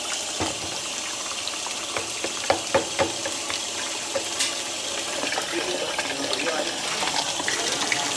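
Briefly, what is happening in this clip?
Tap water running into a plastic pitcher while a metal spoon stirs mashed roasted ripe plantain, with a few sharp knocks of the spoon against the pitcher.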